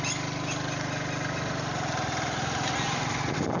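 Motorcycle engine running at a steady speed while riding, a low even hum. Near the end a loud rush of wind on the microphone and a voice cut in.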